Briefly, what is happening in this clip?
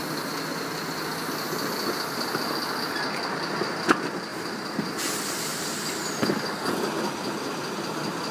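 Refuse lorry machinery running steadily with a thin high whine held throughout, broken by a few sharp metallic knocks.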